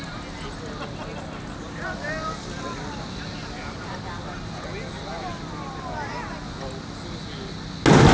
The demolition of a ten story building, constructed near Union Station in 1928 to house traveling salesmen. The implosion was executed to make way for high rise luxury apartments. 400 holes were drilled, 350 lbs. of dynamite was inserted, and...
Houston, TX, USA, 9 December, 12:30